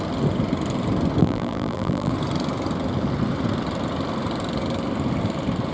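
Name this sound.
boat engine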